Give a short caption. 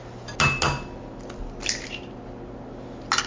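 A few separate knocks and clinks of crockery as eggs are cracked against the rim of a ceramic bowl.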